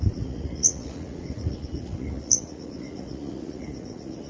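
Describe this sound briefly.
A steady high-pitched insect chorus of crickets and cicadas, with a pulsing trill under the drone.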